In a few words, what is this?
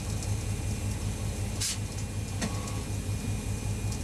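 air brake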